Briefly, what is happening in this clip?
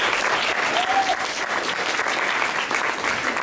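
An audience breaks into applause and keeps clapping steadily.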